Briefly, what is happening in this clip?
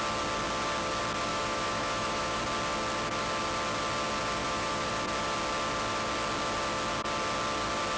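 Very loud, heavily distorted soundtrack: a dense wall of noise with steady held tones.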